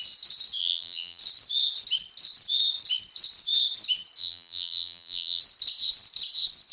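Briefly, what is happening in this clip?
Asian pied starling (jalak suren) chirping without let-up.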